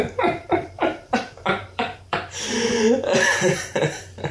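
A man laughing: a quick run of short, evenly spaced bursts, about three a second, then a louder breathy burst about three seconds in.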